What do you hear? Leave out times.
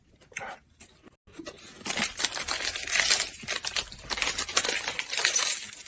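Close-up eating sounds: chewing with scattered small clicks.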